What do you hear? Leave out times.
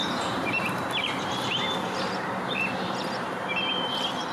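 Small songbirds chirping.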